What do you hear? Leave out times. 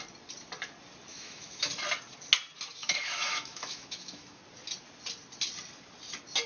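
Irregular clinks, taps and scrapes of chopsticks, metal tongs and bowls against a cast-iron pan of hot pot on a wood stove, with knocks as a split log is put into the stove's firebox with tongs.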